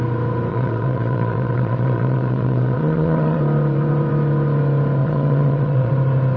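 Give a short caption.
Adventure motorcycle engine running steadily as the bike rides along a dirt road, its pitch shifting up and down a few times with the throttle.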